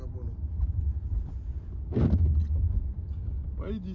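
Steady low rumble of a car driving, heard from inside the cabin, with voices talking over it and a louder burst about two seconds in.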